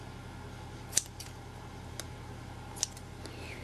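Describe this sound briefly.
Scissors snipping a thin piece of plastic milk bottle.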